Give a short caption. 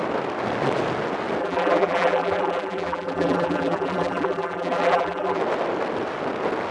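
Wind buffeting the microphone of a skier racing a giant slalom course.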